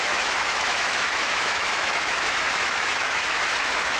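Large theatre audience applauding after a punchline: a steady wash of many hands clapping.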